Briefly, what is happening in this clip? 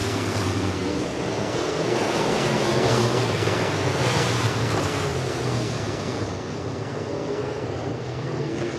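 Dirt-track modified race cars' V8 engines running around the oval, their pitch rising and falling in long sweeps as the cars accelerate, lift and pass by.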